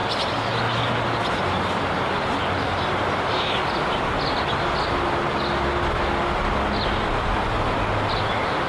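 Steady outdoor background noise with a low, engine-like hum underneath and a few short, high bird-like chirps scattered through it.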